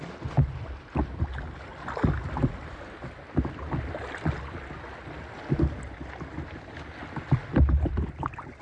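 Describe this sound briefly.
Paddle strokes splashing and small waves lapping against an inflatable paddle board.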